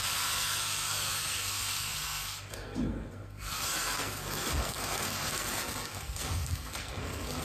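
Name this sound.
balloon inflation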